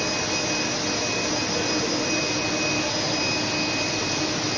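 Bottling-line machinery and conveyor running with PET water bottles: a steady, loud rushing noise with a constant high whine and a low hum underneath.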